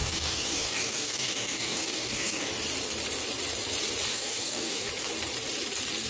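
Sliced onions frying in hot oil, a steady sizzling hiss.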